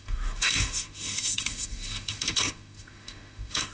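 A few sharp plastic-and-metal clicks and light rattles from handling the loose mains voltage selector of a vintage tube oscilloscope, three of them standing out spaced out over a few seconds.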